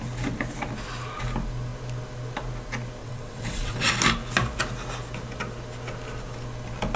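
Scattered light clicks and taps of small plastic and metal parts being handled as a slot car axle with wheels, pulley and bushings is fitted into a 3D-printed tire truing machine's swing arm, with a small cluster of clicks about halfway through. A faint steady low hum lies underneath.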